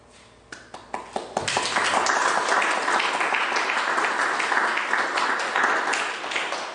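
Audience applauding: a few scattered claps at first, then steady clapping for about five seconds that dies away near the end.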